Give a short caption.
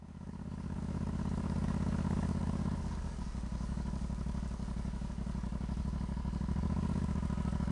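Yamaha XSR700's parallel-twin engine running at low, steady revs, heard from the rider's seat.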